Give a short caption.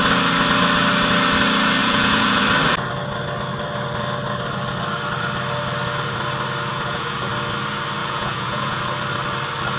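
Pressure washer's engine running steadily under the hiss of water spraying.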